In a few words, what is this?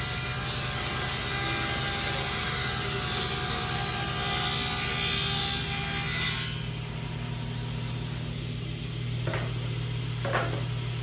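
table saw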